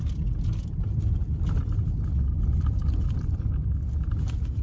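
Steady low road-and-engine rumble inside a moving car's cabin, with faint light clicks over it.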